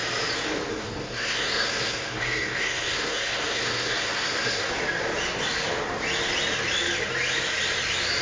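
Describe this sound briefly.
Electric motor of a Tamiya TT-01D radio-controlled drift car whining.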